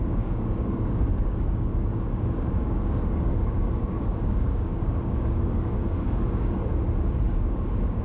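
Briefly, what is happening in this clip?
Steady road and engine noise inside a car cruising at about 50 mph: a deep, even rumble of tyres and engine with a faint steady hum underneath.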